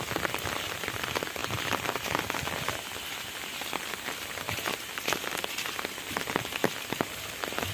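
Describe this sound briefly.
Steady rain, with a dense stream of drops tapping on an umbrella held overhead: many small taps over an even hiss.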